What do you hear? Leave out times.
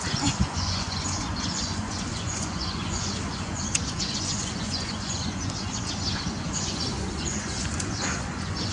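Outdoor ambience of small birds chirping over a steady low rumble.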